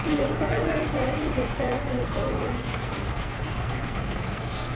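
Colouring tool scratching on paper in rapid back-and-forth strokes as an area is filled in with colour.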